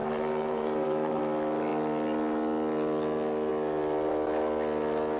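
Ship's horn of the ocean liner MS Willem Ruys sounding one long, low, steady blast.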